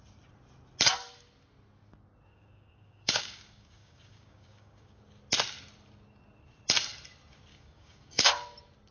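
Five shots from an Umarex Glock 17 Gen3 CO2 blowback BB pistol, sharp cracks at uneven intervals, the first and last trailed by a short metallic ring.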